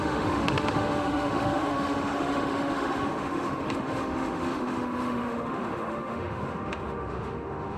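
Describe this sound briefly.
Sur-Ron X electric dirt bike under way.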